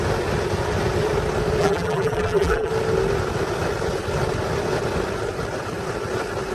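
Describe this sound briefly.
1996 Acura NSX's stock 3.0-litre V6 engine running hard, heard from inside the cabin over steady road and wind noise.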